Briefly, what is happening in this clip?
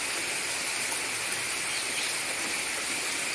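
Steady rain falling onto a pond's surface, an even hiss throughout.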